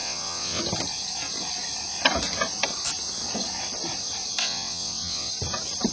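Night insect chorus of crickets, a steady high shrill hiss, with several scattered sharp clicks and knocks on top, the loudest a little over two seconds in.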